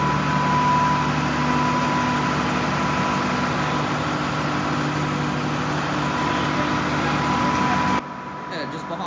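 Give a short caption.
Diesel locomotive engine idling steadily, with a constant high whine over its low running note.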